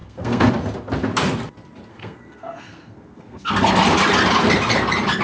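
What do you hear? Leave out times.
Wooden bathroom cabinet knocking and bumping as it is carried down outdoor steps.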